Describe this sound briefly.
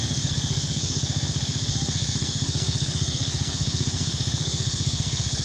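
A small engine running steadily at idle: a rapid, even low pulsing under a constant high hiss.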